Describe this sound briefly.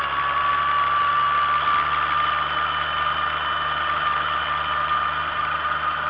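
Vintage farm tractor engine running steadily under way on the road, heard from on board.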